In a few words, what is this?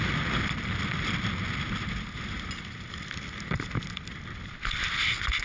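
wind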